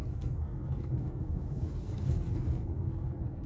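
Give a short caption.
Car driving, heard from inside the cabin: a steady low rumble of engine and road noise.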